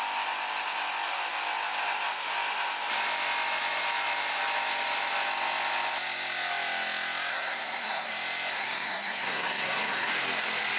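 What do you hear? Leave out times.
Corded power drill boring through a garage door panel.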